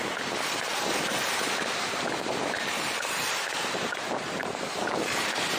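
Wind buffeting the Xiaomi Mijia 360º camera's microphone during a walk, a steady rushing noise. Through it comes a light tick about twice a second, in step with the walker's footsteps.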